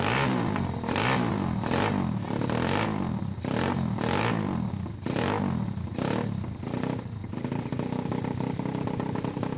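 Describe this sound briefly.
Pitster Pro pit bike's 160cc big-bore single-cylinder four-stroke engine running just after being brought to life, revved in quick repeated throttle blips.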